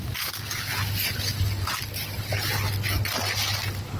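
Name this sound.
footsteps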